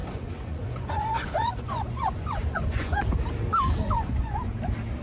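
Six-week-old Australian Labradoodle puppies whimpering and yipping: about a dozen short, high cries that bend up and down in pitch, in quick succession from about half a second in until near the end.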